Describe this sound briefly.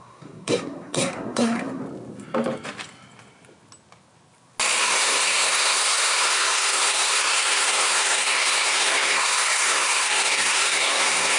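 Timber-frame joinery on an oak beam.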